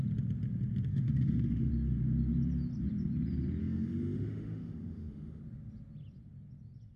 At the village parking place nearby a meeting point for biker. A man walks to his machine, sits on it, starts the engine and drives away. The sound resonating in the silent valley.
Kautenbach, Motorrad
Beim Dorfparkplatz nahe einem Treffpunkt für Motorradfahrer. Ein Mann geht zu seiner Maschine, setzt sich darauf, startet den Motor und fährt fort. Das Geräusch klingt im stillen Tal nach.
Kautenbach, motocycles
Sur le grand parking dans le village, à proximité d’un point de rendez-vous pour les motards. Un homme marche vers sa moto, s’assoit dessus, démarre le moteur et part. Le son résonne dans la vallée silencieuse.
Project - Klangraum Our - topographic field recordings, sound objects and social ambiences
Luxembourg, 10 August 2011